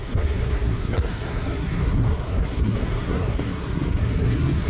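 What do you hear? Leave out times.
Low, uneven rumble of wind and handling noise on a helmet-mounted camera's microphone, with a few sharp knocks.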